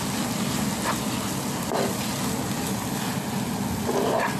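Shredded chicken, chopped onion and green chilli sizzling in oil in a non-stick pan as they are stirred with a spatula, the onion being fried until golden. Two short sharp clicks come about one and two seconds in, and a brief rattle near the end.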